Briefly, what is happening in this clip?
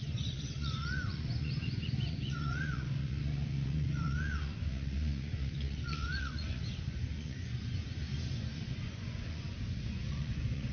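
Outdoor animal calls.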